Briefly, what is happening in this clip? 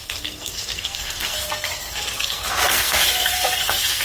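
Fish steak shallow-frying in hot oil in a pan: a steady, dense sizzle full of crackling pops. A metal spatula scrapes and clinks against the pan.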